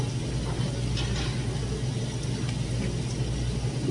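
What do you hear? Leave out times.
Steady low mechanical hum of the restaurant's background machinery, with a few faint clicks of tableware.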